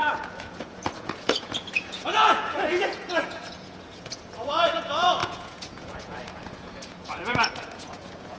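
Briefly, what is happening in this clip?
Footballers shouting and calling to each other during play on an outdoor pitch, with now and then the sharp thud of the ball being kicked.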